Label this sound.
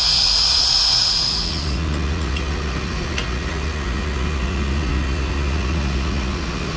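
brazing torch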